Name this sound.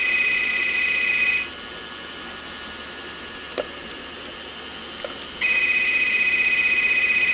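telephone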